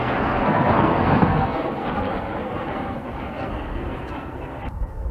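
Rumble of an A-10 Thunderbolt II gun run slowly dying away, made up of jet noise and echoes. The higher hiss drops out about four and a half seconds in.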